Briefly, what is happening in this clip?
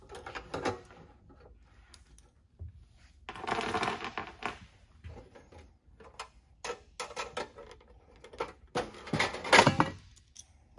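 Cleco fasteners being pulled from an aluminium rudder skin with Cleco pliers, and sheet aluminium being handled.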